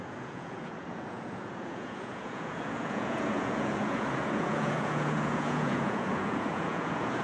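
Vehicle traffic noise, growing louder about two and a half seconds in as a vehicle passes close by, with a faint low engine hum.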